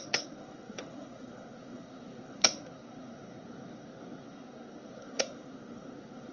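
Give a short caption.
Detented rotary range switch of an Agilent 11683A range calibrator clicking as it is turned from step to step.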